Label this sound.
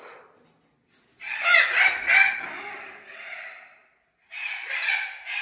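macaw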